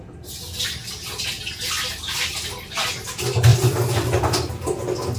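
Water running from a kitchen tap into a steel sink. It starts about half a second in and grows fuller and louder about three and a half seconds in.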